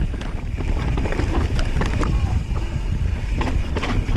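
Mountain bike riding fast down a rough dirt trail: tyres rumbling over roots and stones, with the chain and frame clattering in many short knocks. Wind buffets the microphone throughout.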